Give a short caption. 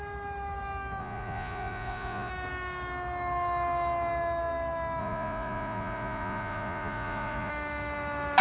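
Fire engine siren winding down in one long, slow, steady fall in pitch, the coast-down of a mechanical siren on a 2013 Sutphen pumper.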